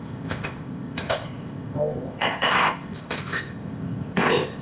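Small stainless steel toy cookware and utensils clinking and clattering as they are handled and taken out of their box, with about five short bursts of clatter, some ringing briefly.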